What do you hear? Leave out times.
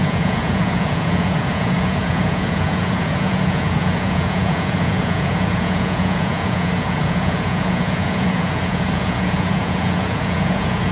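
A steady mechanical hum with an even hiss that does not change.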